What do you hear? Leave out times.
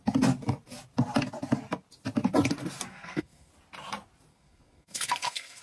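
Rapid clicks, knocks and scrapes of objects being handled.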